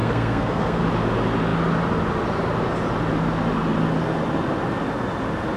Rooftop party and helicopter flyover in Penn Quarter, downtown DC.